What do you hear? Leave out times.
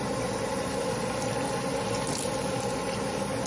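Tap water running steadily and splashing onto wet hair as fingers work conditioner out of it, with a few faint clicks.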